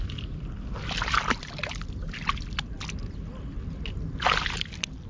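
A hand splashing and sloshing in a shallow pool of muddy water while groping in the mud for an eel's burrow. There are three short bouts of splashing: about a second in, around the middle and near the end.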